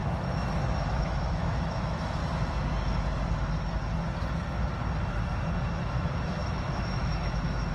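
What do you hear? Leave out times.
Freight train rolling past on the rails.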